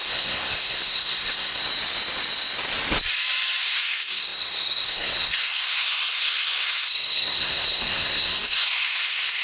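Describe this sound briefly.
A few light metal clicks and knocks.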